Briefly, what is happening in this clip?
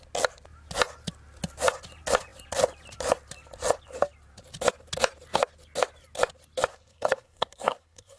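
Food-prep knocking: a few scattered knife knocks on a wooden cutting board as red onions are peeled and cut.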